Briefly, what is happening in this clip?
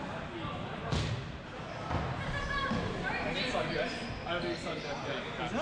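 Rubber dodgeballs being thrown, thudding off players and bouncing on the court floor, several sharp hits scattered through, in a large indoor sports hall. Players are shouting and chattering throughout.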